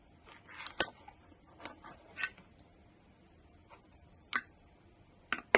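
Long-nose pliers clicking and handling thin wire: irregular sharp clicks with a soft rustle, and three quick clicks near the end.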